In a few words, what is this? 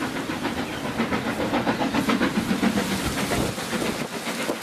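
steam train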